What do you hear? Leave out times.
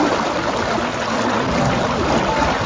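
Water gushing steadily from a fountain spout, a continuous splashing rush with no break.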